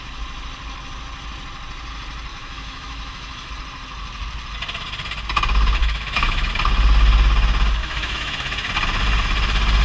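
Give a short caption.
Go-kart engine running as the kart laps the track, with tyre and rumble noise.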